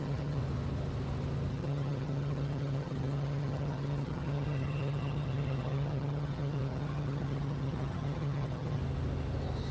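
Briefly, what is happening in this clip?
Robinson R44 helicopter in flight, heard aboard: its main rotor and six-cylinder Lycoming piston engine running with a steady, even low hum.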